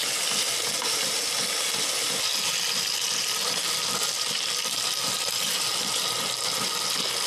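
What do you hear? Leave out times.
Pieces of cod fillet sizzling in butter in a nonstick frying pan on a camping stove, a steady hiss.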